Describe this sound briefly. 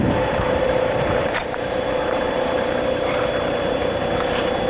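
Level crossing warning signal sounding as one steady, unbroken tone with the barriers down, warning of an approaching train.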